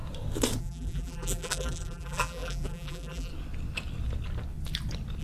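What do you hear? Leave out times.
Close-miked chewing of soft meatballs and soup, with many short, wet mouth clicks and smacks. A steady low hum sits underneath throughout.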